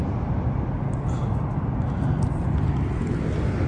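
Steady low rumble, with a few faint short rustles as a hand digs in soil and picks out a coin.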